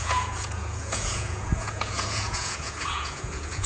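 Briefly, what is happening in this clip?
A sheet of A4 paper being folded in half lengthwise and smoothed down by hand, giving soft rustles and slides of paper over a steady low rumble.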